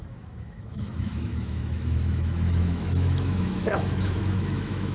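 Low engine rumble of a motor vehicle, rising in from about a second in and holding steady.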